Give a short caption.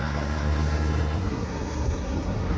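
Steady rumble of port machinery and heavy truck engines.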